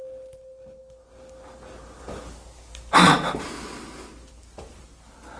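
A steady thin tone that fades out about a second in, then one loud, sharp human breath, like a gasp, about three seconds in, trailing off.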